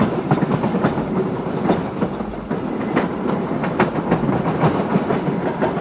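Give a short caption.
A train running on the rails, its wheels clattering over the rail joints with many irregular clicks and knocks.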